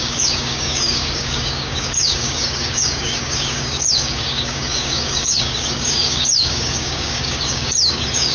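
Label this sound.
white-eye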